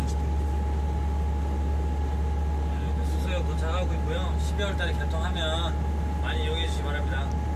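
Steady low drone inside the cab of an SRT KTX-Sancheon high-speed train creeping slowly through a tunnel, with a steady thin whine above it. People's voices talk from about three seconds in.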